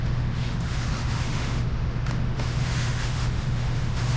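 Soft rustling of clear paint protection film being handled on a car's side mirror, in two stretches, over a steady low hum.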